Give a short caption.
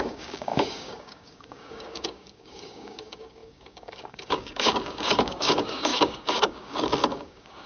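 Hand tools and small plastic and metal parts in a distribution board clicking, scraping and rattling as a screwdriver works terminal screws and components are pressed onto the DIN rail.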